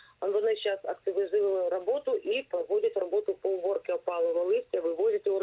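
Speech only: a woman talking over a telephone line, her voice thin and cut off in the highs.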